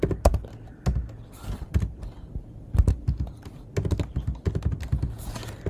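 Typing on a computer keyboard: irregular keystrokes, coming in a quicker run about four seconds in.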